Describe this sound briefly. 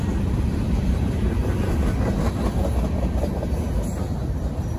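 A string of empty covered hopper cars on a Union Pacific grain train rolling past at close range, wheels clattering over the rail joints.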